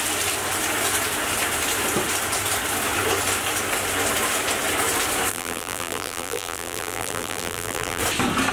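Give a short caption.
Steady noise of a street-food kitchen: a gas burner running under a pot of boiling water.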